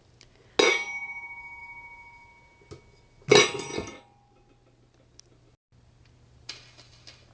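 Stainless steel lid of a cylindrical filter housing clanking against the metal canister twice. A strike a little over half a second in keeps ringing with a clear metallic tone for about two seconds, and a louder clank about three and a half seconds in rings only briefly.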